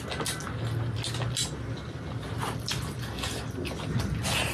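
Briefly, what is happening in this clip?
Close-up eating sounds: chewing and smacking of rice and curry eaten by hand, with many small wet clicks and fingers working the food on a stainless steel plate.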